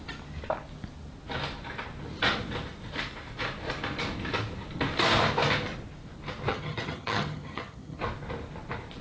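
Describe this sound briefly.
3D-printed plastic parts clicking and knocking as a trunk lid with spoiler is handled and fitted onto its hinges on a plastic car body.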